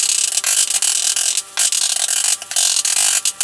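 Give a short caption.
Kitchen knife chopping boiled eggs on a plastic cutting board: fast, repeated blade strikes on the board in runs, broken by short pauses.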